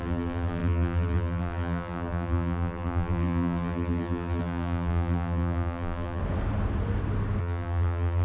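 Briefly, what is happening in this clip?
City street traffic: cars driving past on the road beside the sidewalk, a steady engine and tyre rumble.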